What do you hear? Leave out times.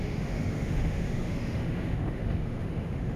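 Steady city street traffic noise, with wind buffeting the microphone.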